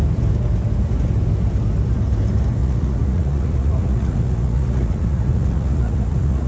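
Steady low rumble of a river cruise boat under way, running evenly with no change in pitch or level.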